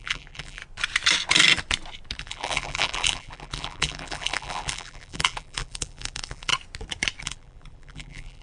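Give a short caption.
Close-up handling noise of plastic wrapping and small merchandise items: crinkling and tearing with sharp clicks and taps. It comes in two busy stretches with a quieter spell in between.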